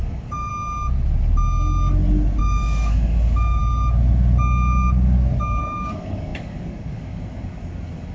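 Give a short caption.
Diesel locomotive engine rumbling as it moves slowly.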